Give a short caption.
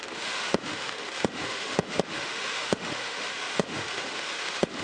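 Aerial fireworks display going off continuously: frequent sharp bangs of shells bursting over a steady crackling hiss.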